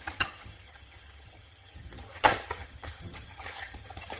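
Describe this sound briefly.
Trading-card box and foil packs being opened by hand: wrappers crinkling, rustling and tearing in irregular bursts, with two sharper knocks.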